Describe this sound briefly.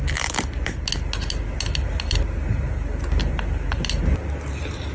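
Stickers being picked and peeled off a plastic sticker sheet with tweezers and pressed on by hand: a run of small crackles, scrapes and sharp clicks.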